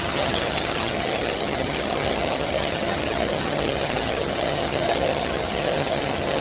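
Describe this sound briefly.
Heavy rain and rushing floodwater in a flooded street at night, a steady hiss with no let-up.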